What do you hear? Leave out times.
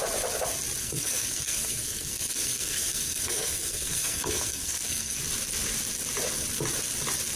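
Dried-tuna fried rice sizzling in a wok while a wooden spatula stirs and scrapes it.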